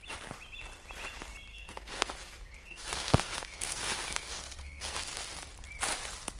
bergisch gladbach, sand, gang durch waldlaub
soundmap: bergisch gladbach/ nrw
kleines waldstück in sand, tiefes laub und lehmboden, dichtes laubblätterdach, zahlreiche vogelstimmen im blattdachecho, nachmittags
project: social ambiences/ listen to the people - in & outdoor nearfield recordings
sand, kleines waldstück